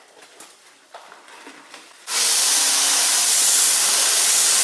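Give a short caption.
Soft, uneven swishing of a wash mitt over foamy car paint.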